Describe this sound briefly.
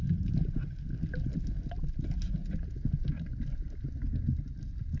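Underwater sound heard through a camera housing: a steady muffled low rumble with scattered small clicks and a faint thin steady whine.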